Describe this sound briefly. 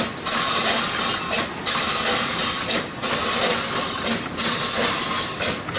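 Narrow-gauge steam locomotive working past with a train of loaded log wagons.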